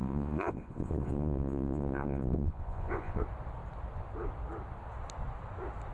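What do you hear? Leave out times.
Dogs barking.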